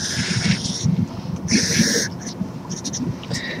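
Sharpie felt-tip marker drawn across paper in two long, faint strokes, about a second apart, as two axis lines are drawn.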